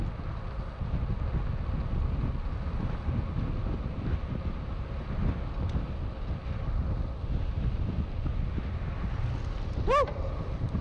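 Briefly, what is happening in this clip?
Wind buffeting the microphone of a handlebar-mounted camera on a moving road bike, a loud, steady low rumble.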